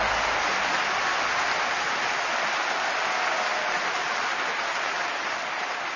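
Audience applauding after the last chord of an operatic aria, the applause steady at first and then slowly fading out.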